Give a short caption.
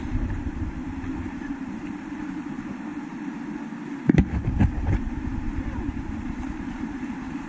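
Whitewater rapids rushing steadily around a kayak.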